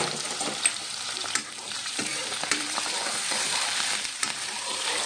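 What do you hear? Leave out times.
Sliced red onions sizzling in hot oil in a kadai.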